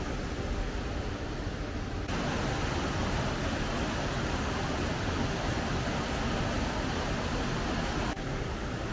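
Steady rushing of a mountain stream. It turns louder suddenly about two and a half seconds in and drops back just as suddenly near the end.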